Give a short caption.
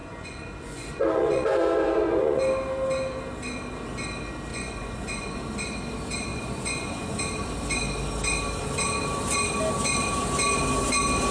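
Approaching passenger train's horn sounding six blasts, most of them long and one short, as a crossing warning.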